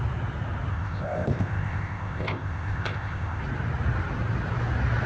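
Woody fig cuttings tapped and set down on a glass tabletop: a handful of light, scattered ticks, about five in all, over a faint steady low rumble.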